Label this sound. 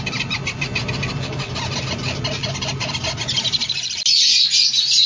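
lovebirds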